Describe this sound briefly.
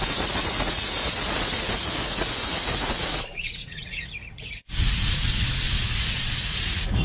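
Prestige pressure cooker whistling on the stove.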